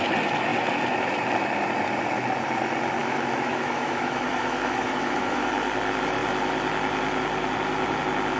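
Electric bowl chopper's motor running steadily at full speed, its blades mincing sliced onions and green chillies.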